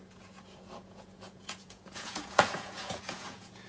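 A dull knife blade cutting through poster board on a cutting mat: a series of faint, short scratchy strokes, with one sharper click about two seconds in.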